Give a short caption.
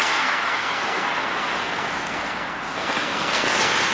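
Ice hockey skate blades scraping and hissing on the rink ice, swelling and fading in waves as the players skate, with a few sharp clacks of sticks and puck.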